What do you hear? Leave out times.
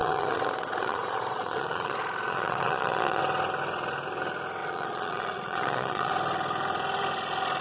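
Scroll saw running steadily, its reciprocating blade cutting along a curved line in a wooden board, the workpiece being fed slowly around a circle.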